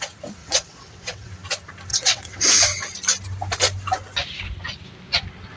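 Calf suckling milk from a goat's udder: short wet sucking smacks, about two a second, with one louder, longer noisy burst just before the middle.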